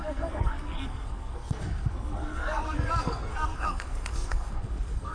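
Football players calling out across the pitch, with sharp thuds of the ball being kicked; the loudest kick comes a little under one and a half seconds in.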